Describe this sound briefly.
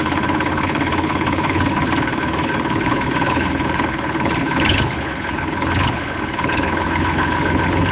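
Miniature toy tractor running steadily: an engine-like drone with a steady whine over a low rumble. It starts and cuts off abruptly.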